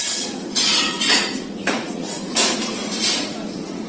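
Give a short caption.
Metal clanking as crucible tongs and the hot crucible knock and scrape against the iron mould and table after molten gold is poured. There are about seven sharp, irregular clanks, some ringing briefly, over a steady low hum.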